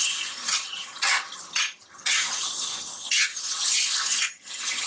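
Onion-tomato masala sizzling on an iron tawa as a steel spatula stirs and turns it, with a few sharp clicks of the spatula against the pan.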